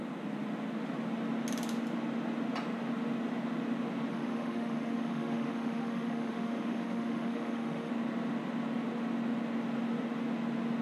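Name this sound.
welder fan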